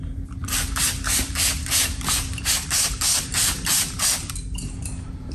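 Plastic trigger spray bottle squeezed rapidly, about four squirts a second for three and a half seconds, each squirt a short hiss of water spraying onto a stainless steel toolbox top.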